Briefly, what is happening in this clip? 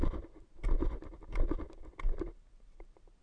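Dry leaves and forest litter crunching and rustling close to the microphone, with heavy thumps of handling.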